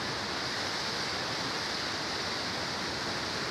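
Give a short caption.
Floodwater of the Saptakoshi (Koshi) river rushing and churning below the Koshi Barrage: a loud, steady, unbroken rushing of high, turbulent water in spate.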